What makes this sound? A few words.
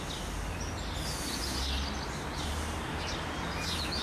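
birds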